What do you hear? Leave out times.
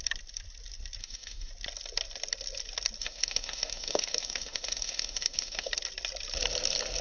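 Muffled underwater sound of seawater sloshing and gurgling around a submerged camera.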